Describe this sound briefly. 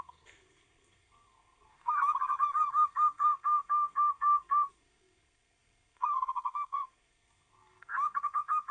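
Zebra dove (perkutut) cooing in rapid staccato phrases. There are two short bursts and two longer runs of about a dozen quick notes each.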